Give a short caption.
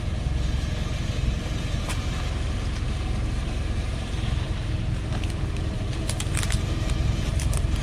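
Engine of a truck laden with acacia logs, running steadily at low speed with a low rumble as it crawls along a rough forest track.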